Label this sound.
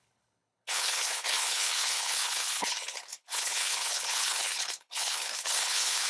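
impact wrench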